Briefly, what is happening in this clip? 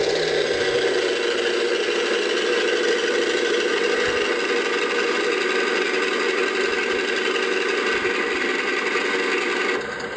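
An RC airplane's onboard engine-sound system playing a simulated V4 engine through its speakers at about half volume.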